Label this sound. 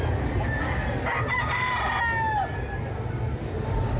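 rooster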